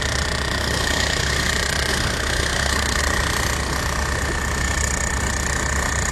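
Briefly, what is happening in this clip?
Construction machinery diesel engines running steadily, with a steady high whine over the low engine hum.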